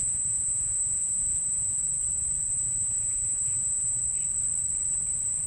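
Insects in the reeds giving one unbroken, high-pitched trill, over a low rumble.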